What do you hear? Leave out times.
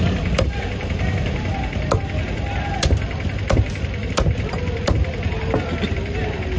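Heavy cleaver chopping through fish on a wooden log chopping block.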